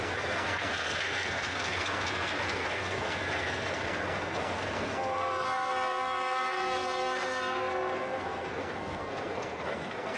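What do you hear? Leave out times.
Ex-Burlington Northern GE U30C and C30-7 diesel locomotives, with their V16 FDL engines, run past close by pulling ore cars, the engines and wheels on the rails making a steady loud rumble.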